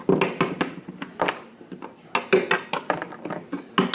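Small hard plastic toy figures tapping and knocking on a hard tabletop as they are picked up and hopped along by hand, in a string of irregular taps.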